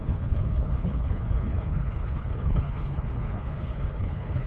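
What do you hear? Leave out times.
Jet engines of a twin-engine widebody airliner running at high thrust on its takeoff roll: a steady low rumble with a rushing noise above it.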